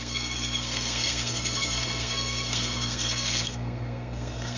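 Abrasive cloth held against a painted metal dial ring spinning in a South Bend Heavy 10 lathe: a steady hiss as the black paint is sanded back to bright metal, leaving the paint only in the stamped digits and engraved lines. The hiss stops briefly near the end as the strip lifts off, while the lathe keeps running with a steady hum.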